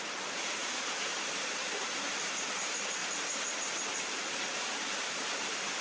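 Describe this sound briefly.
Steady background hiss with no clear source doing anything.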